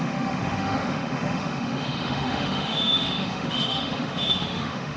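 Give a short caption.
JCB 3DX backhoe loader's diesel engine running steadily as the machine drives along carrying a loaded front bucket of soil.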